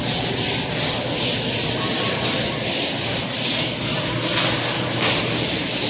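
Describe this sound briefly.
Blackboard duster wiping chalk off a chalkboard: a faint scrubbing that swells and fades with each back-and-forth stroke.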